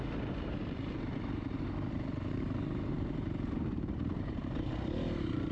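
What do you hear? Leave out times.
450 cc four-stroke single-cylinder motocross bike engine running under way, its revs rising and falling steadily.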